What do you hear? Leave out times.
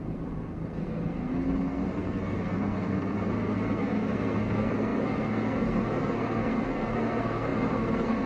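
Jet ski engine throttled up to drive a Flyboard.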